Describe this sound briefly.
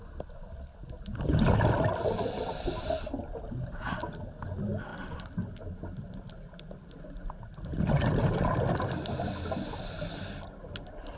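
Scuba diver's regulator heard underwater.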